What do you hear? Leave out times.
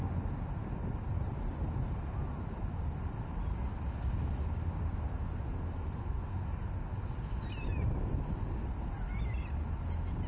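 Steady low rumble of wind on the microphone and traffic.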